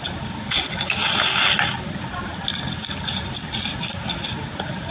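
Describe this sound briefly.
Hands scraping and pressing loose potting soil around a succulent in a small pot, in several short rustling, scratchy bursts over a steady low hum.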